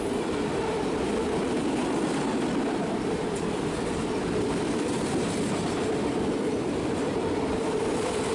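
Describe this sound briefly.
Autorack freight cars rolling past at close range.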